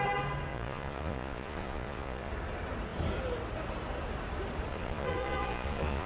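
Two car-horn honks, each just under a second long, one just after the start and one about five seconds in, over steady traffic noise at a busy curb.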